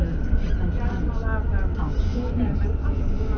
Soundscapes > Urban
CRWDWalla Ubahn Subway Wien Conversation Train Vienna
subway ride in vienna, wagon full of people recorded with 2 x Clippy EM272 + Zoom F3